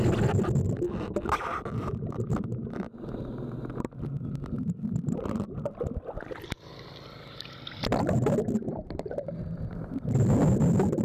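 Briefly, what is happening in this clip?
A quiet steady hum.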